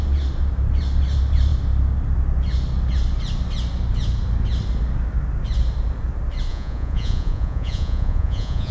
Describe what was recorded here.
Levels are pushed high on this recording, just to hear if something finally comes out of the drone hum. SD-702, DPA 4060, AB position.